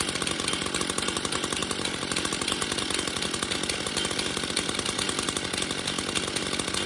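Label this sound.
chainsaw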